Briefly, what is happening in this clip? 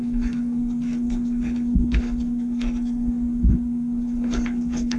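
A few light clicks and knocks as a spark plug on a socket extension is handled around a small lawn-tractor engine, over a steady low hum.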